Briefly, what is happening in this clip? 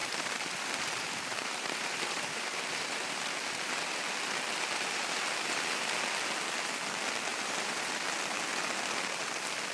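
Very heavy rain pouring down, a steady dense hiss that barely changes.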